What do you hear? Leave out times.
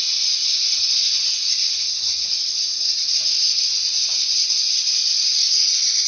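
Small pieces of pork fat (torresmo) sizzling steadily as they fry in a pot.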